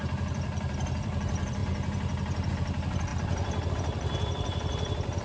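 Engine of a small passenger vehicle running steadily, heard from inside its cabin, with a fast, even throb.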